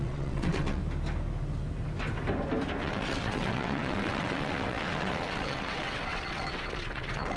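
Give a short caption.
Heavy-equipment diesel engine running steadily.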